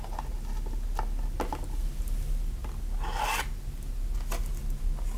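Tarot cards being handled, as one card is set into a wooden card stand and the next is drawn. Soft rubbing and a few light taps, with one longer sliding rasp a little past halfway.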